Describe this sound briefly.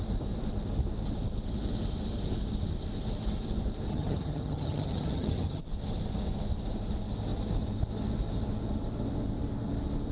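Wind rushing over the microphone of a moving motorcycle, with the engine running steadily underneath.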